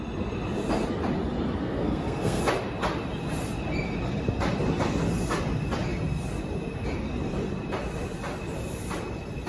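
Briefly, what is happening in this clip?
An R142 New York City Subway train rumbling into an underground station.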